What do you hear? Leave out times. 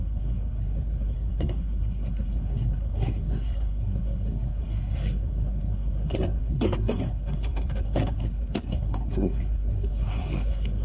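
Jeep engine running steadily with a low drone.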